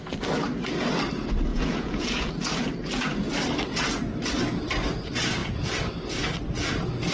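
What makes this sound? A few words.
knocking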